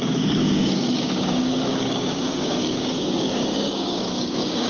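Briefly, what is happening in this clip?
Pro Truck race trucks' engines running at racing speed, several at once.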